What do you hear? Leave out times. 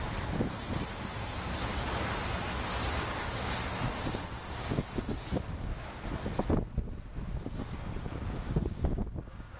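Freight train cars rolling past on the rails: a steady rumble with irregular knocks from the wheels, mixed with gusty wind buffeting the microphone.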